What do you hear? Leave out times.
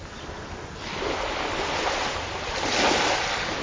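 Surf.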